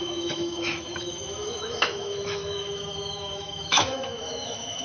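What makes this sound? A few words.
hand tools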